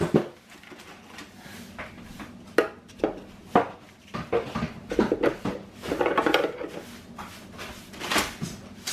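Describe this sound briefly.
Cookies being set down and stacked inside a clear plastic jar: scattered light clicks and knocks at irregular intervals.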